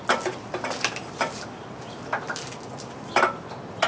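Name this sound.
miter saw handling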